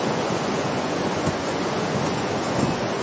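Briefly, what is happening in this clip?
Steady rushing of a mountain river, the upper Ōi River's east branch, an even unbroken noise of flowing water.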